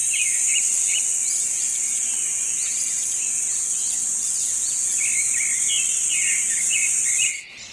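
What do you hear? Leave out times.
Outdoor ambience of birds chirping again and again.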